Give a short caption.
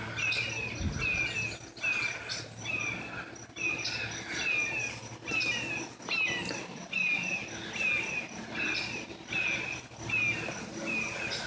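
A hawk calling.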